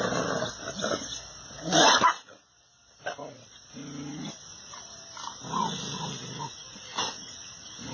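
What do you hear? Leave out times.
Dogs growling and barking across a run of short clips, each cut off suddenly by the next.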